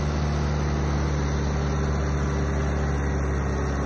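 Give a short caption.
A John Deere tractor's diesel engine runs at a steady speed while pulling a loaded trailer of bins.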